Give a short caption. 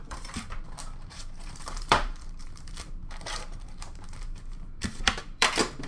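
Hockey card packs and cards being handled: foil wrappers crinkling and tearing, with scattered sharp clicks as cards and a metal tin are picked up and set down.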